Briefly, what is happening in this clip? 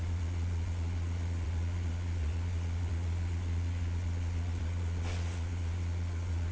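Steady low drone of a stationary passenger train's diesel engines idling while it stands at the station waiting to depart.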